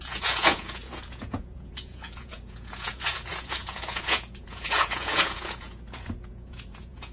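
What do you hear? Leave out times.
Plastic-foil wrapper of a Prizm basketball trading-card pack being torn open and crinkled by hand.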